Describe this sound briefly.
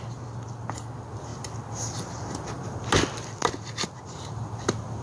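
A Bobcat kukri bowie knife chopping into a split board of wood.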